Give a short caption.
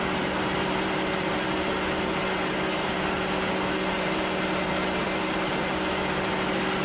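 Metal lathe starting up.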